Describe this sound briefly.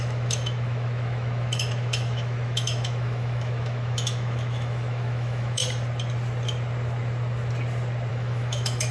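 Small glass seasoning jar shaken and tapped over a frying pan, giving irregular sharp clicks and rattles in little clusters, over a steady low hum.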